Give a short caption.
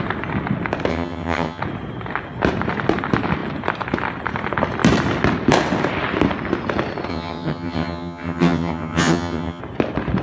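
Many fireworks going off at once across the neighborhood.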